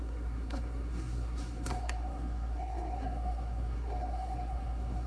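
The car's electric warning chime sounding a steady single tone, starting about one and a half seconds in. A few sharp clicks come before and around it, and a constant low hum runs underneath.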